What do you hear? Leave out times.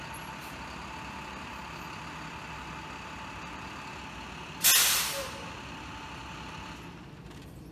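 Delivery truck's engine running as the truck pulls up and stops.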